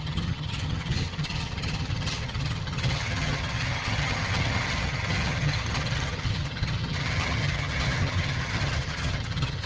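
Diesel engine of an ACE 12XW pick-and-carry (Hydra) crane running steadily while the crane holds a diesel generator set on its hook.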